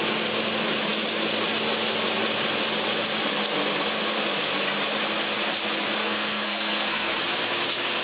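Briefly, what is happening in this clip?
Electric corn husking machine running with ears of corn fed through it: a steady, dense clattering of cobs and husks being stripped inside the machine.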